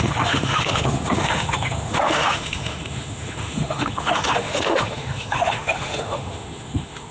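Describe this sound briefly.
Shallow water splashing and sloshing as a person wades through a flooded paddy and moves a plastic bucket through the water.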